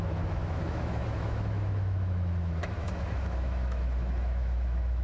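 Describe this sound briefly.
Engine and road noise inside the cab of a 1967 Ford F-250 pickup on the move.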